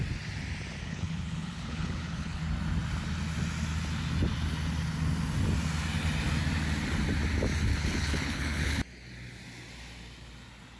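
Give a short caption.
Wind rumbling on the microphone over road traffic driving through snow, as a loud, dense noise.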